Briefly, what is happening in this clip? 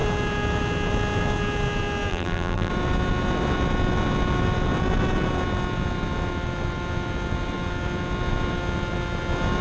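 Zagi v4 flying wing's motor and propeller heard from the onboard camera.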